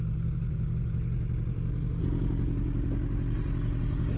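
Kawasaki Ninja 1000's inline-four engine running steadily at low revs; a slightly higher note joins about one and a half seconds in.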